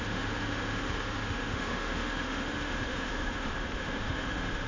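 BMW N52 inline-six engine idling steadily, running on a serpentine belt tensioner that has failed.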